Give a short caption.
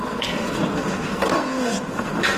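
Tennis rally.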